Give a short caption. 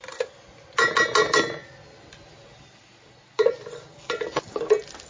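Kitchenware clinking and knocking.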